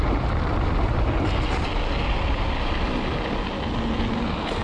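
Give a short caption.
Steady rushing wind on the microphone, mixed with the rolling hiss and crunch of Schwalbe Ice Spiker Pro studded mountain-bike tyres on packed snow during a fast descent. Scattered knocks from bumps.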